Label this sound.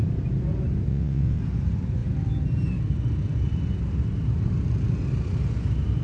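road traffic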